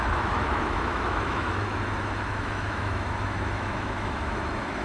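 Steady outdoor background noise: an even hiss with a low rumble underneath, no distinct events.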